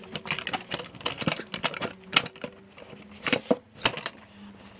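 Irregular metal clinks and knocks as the hydraulic power unit assembly of a Sears 3.5-ton floor jack is worked loose and slid out of the jack's steel frame. The sharpest knock comes about halfway through.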